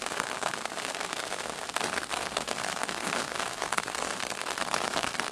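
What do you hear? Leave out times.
Steady rain falling, a dense crackle of drops.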